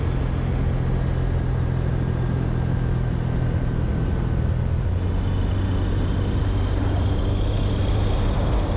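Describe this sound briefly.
A vehicle driving along a road: a steady low engine drone with road noise, and faint whines that slowly rise and fall in pitch as speed changes.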